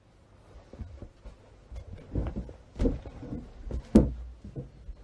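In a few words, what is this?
knocks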